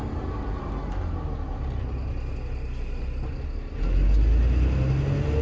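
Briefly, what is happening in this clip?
Alexander Dennis Trident 2 double-decker bus running under way, heard from inside the upper deck as a steady low rumble.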